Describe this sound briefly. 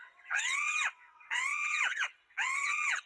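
Alexandrine parakeet calling loudly.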